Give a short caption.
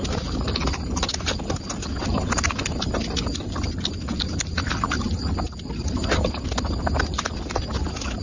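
Close-miked chewing and lip-smacking of mutton curry eaten by hand in big bites: a rapid, uneven run of wet smacks and clicks over a steady low hum.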